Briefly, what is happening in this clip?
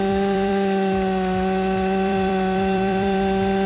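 Stihl MS 462 two-stroke chainsaw, on its stock single-port muffler, held at full throttle while cutting through a tan oak log, its engine note steady under load.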